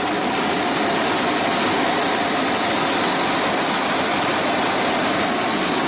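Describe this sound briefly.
Helicopter engine and rotor running steadily in flight, heard from inside the cockpit, with a steady high whine on top of the noise.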